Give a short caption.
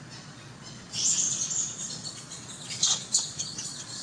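High-pitched animal chirps and squeaks in two spells.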